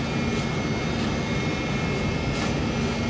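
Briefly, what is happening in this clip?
Rear-loader garbage truck's diesel engine running, its pitch rising and falling as it revs up and settles back, with a faint rising whine early on from the packer's hydraulics.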